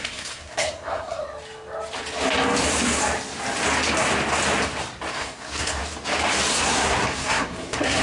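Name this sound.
plastic bag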